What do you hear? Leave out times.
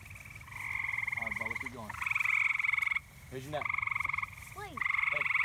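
A chorus of frogs calling.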